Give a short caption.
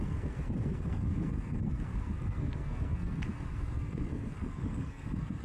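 Wind buffeting the microphone of a camera on a moving bicycle: a loud, uneven low rumble, with a few faint ticks.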